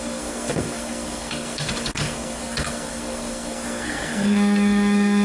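A few scattered keyboard or mouse clicks, then about three-quarters of the way in a steady buzzing tone that holds for about a second and a half before cutting off. A faint hum runs underneath.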